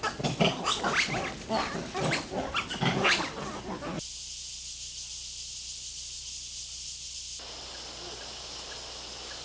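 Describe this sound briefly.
Formosan rock macaques calling.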